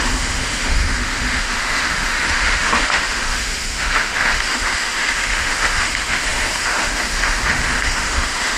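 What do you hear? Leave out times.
Mountain bike tyres rolling and crunching over loose, gravelly dirt singletrack, with wind rumbling on the microphone throughout.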